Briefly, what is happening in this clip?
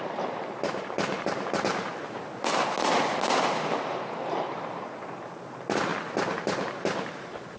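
Aerial fireworks going off.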